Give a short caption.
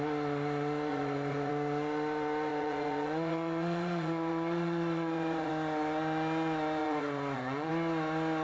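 Chainsaw running on a spruce spar.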